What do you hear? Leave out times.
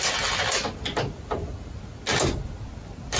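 Cordless impact wrench (rattle gun) on the mill's stainless drawbar, spinning it in to pull up the tool holder. A few light clicks, two short trigger bursts with a high whine.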